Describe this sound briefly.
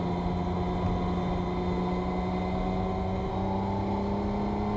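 Campagna T-Rex three-wheeler's motorcycle-derived six-cylinder engine pulling steadily on the road, heard from the cockpit.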